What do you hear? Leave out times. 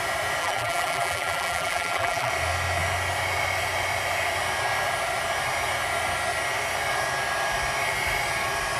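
Craft heat gun blowing steadily, a rush of air with a fan whine, as it heats a stamped thermal-paper store receipt so the paper turns black.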